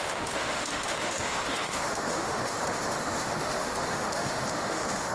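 Steady rain falling: an even hiss scattered with many short, sharp ticks of drops striking.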